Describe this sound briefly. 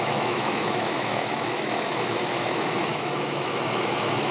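Hughes/MD 369E helicopter's Allison 250 turboshaft running steadily on the ground after start-up, its main rotor turning.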